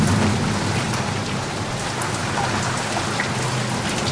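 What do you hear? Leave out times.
Heavy rain falling steadily.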